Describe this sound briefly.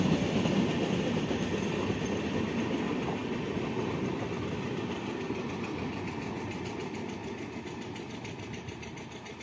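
Indian express train coaches running past on the track, a steady rumble of wheels on the rails.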